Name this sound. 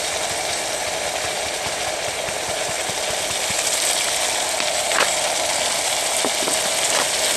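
frying food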